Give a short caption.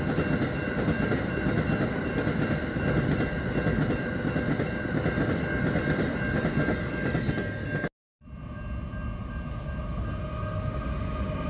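A freight train passing a level crossing at speed.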